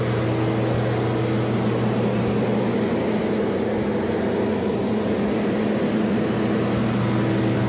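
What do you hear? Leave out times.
Engine of a tracked heavy-equipment machine running steadily under way, with a steady low hum.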